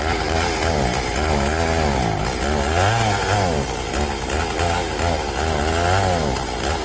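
Two-stroke chainsaw running off the log, revving up and down over and over.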